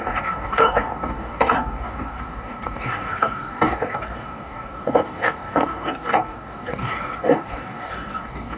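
Scattered metal clicks and knocks as steel shims and the toothed steering gear of a Case Ingersoll garden tractor are handled and fitted onto the steering shaft by hand, the sharpest click about a second in.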